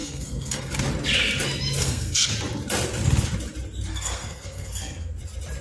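Budgerigars chattering: irregular bursts of high chirps and warbles, loudest about a second in and again about two and a half seconds in.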